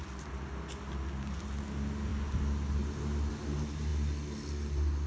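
A low, uneven rumble that swells and dips over a few seconds.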